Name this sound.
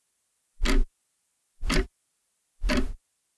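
clock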